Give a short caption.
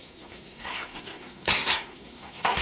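Washing up at a stainless steel kitchen sink: dishes and a pan knock and clink during scrubbing.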